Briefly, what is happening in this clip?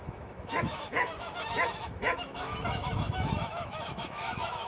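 Geese honking, several calls overlapping.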